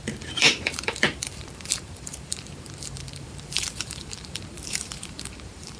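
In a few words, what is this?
plastic bag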